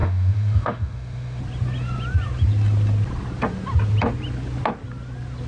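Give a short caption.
A cleaver chopping on a wooden cutting board.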